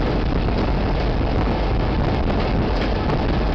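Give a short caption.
Diesel locomotive moving along the track, its engine running steadily under heavy wind buffeting on the microphone. The noise is loud and even throughout.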